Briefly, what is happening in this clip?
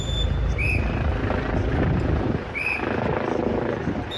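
Helicopter flying overhead, its rotor a steady low rumble under the city street noise.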